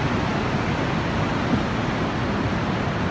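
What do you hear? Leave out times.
Steady rushing of river rapids.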